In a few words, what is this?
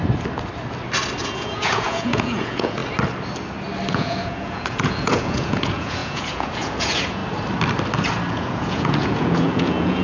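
basketball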